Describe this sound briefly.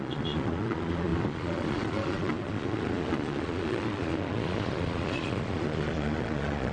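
GE 65-ton diesel switcher locomotive's engines running steadily as it moves off over a road crossing, with a few sharp clicks along the way. Road traffic, cars, a pickup and a bus.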